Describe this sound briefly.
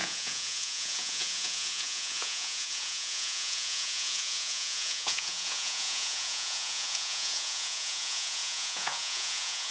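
Raw ground turkey sizzling as it goes into a hot stainless steel pan with no added fat, a steady hiss broken by a few brief knocks.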